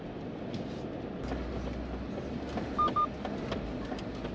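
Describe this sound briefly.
Steady road and tyre rumble heard from inside a moving vehicle, with scattered light clicks.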